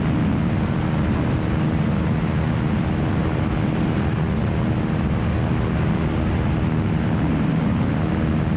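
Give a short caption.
Piper Super Cub floatplane's engine and propeller running steadily in flight, heard from a camera mounted outside on the airframe.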